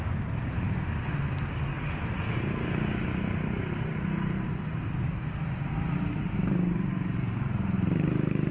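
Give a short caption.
Street traffic.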